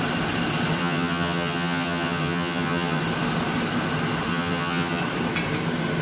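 DenaliWeld Jet 2000 W air-cooled handheld laser welder welding an outside corner on 18-gauge stainless sheet: a steady high hiss that stops about five seconds in, over a steady low hum, with a few light clicks near the end.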